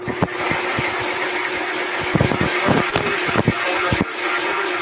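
Countertop blender switching on and running loud and steady, whizzing homemade Caesar dressing of egg yolk and oil together into an emulsion, with a constant hum under the whirring. A few sharp clicks cut through it around the middle.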